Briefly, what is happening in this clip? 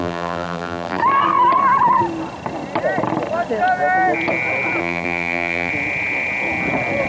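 Indistinct voices of sideline spectators talking and calling out.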